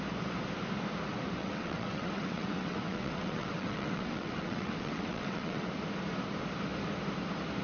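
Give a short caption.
Steady mechanical drone with a constant low hum, unchanging throughout, from engines or machinery running at the quayside.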